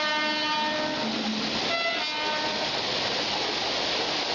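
Electric locomotive horn: a long held chord that breaks off a little over a second in, a brief lower note, then a short blast about two seconds in. After that comes a steady rush of the moving train and the waterfall pouring down beside the track.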